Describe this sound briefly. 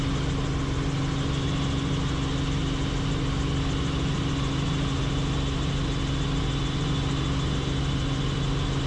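Helicopter in flight, its engine and rotor making a loud, steady drone with a low hum that does not change.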